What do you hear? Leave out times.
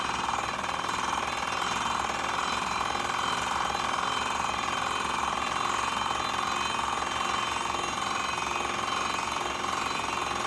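Water-well drilling rig boring with a down-the-hole percussive air hammer: a loud, rapid, continuous hammering with the rig running.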